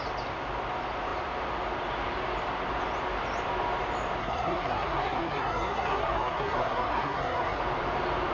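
Distant Class 66 diesel locomotive, with its EMD two-stroke V12, approaching with a heavy freight train: a steady hum with a few held tones, growing slowly louder. Birds chirp briefly and high above it.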